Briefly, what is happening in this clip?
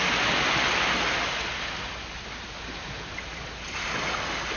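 Sound of ocean surf.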